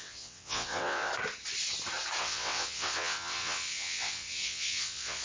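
Whiteboard being wiped with a handheld eraser: a faint, steady rubbing hiss broken by short strokes, starting about one and a half seconds in.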